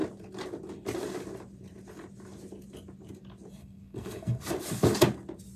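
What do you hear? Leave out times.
Rummaging through plastic fidget toys in a dresser drawer.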